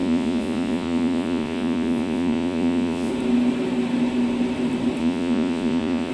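JPT MOPA 30 W fiber laser marking machine running while it engraves a polycarbonate ID card: a steady electrical hum with a low buzzing tone over an even fan-like hiss.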